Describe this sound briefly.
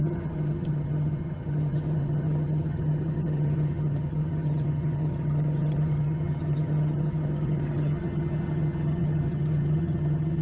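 Boeing 737-800's CFM56-7B jet engines heard from inside the cabin while taxiing: a steady hum and rush with several held tones.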